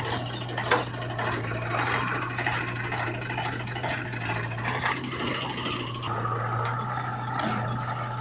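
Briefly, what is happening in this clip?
A JCB 3DX backhoe loader's diesel engine runs steadily while the backhoe digs, with frequent rattles and scrapes from the bucket and arm.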